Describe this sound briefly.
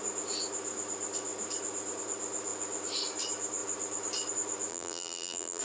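A cricket trilling steadily at a high pitch, over a low steady hum.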